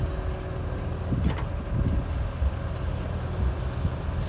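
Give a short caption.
Diesel engines of an excavator and a tipping dump truck running with a steady low rumble.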